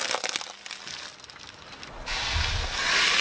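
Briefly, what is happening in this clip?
A car tyre crushing a series of small objects one after another, with cracks, snaps and crunches and several stretches of steady hissing noise between them.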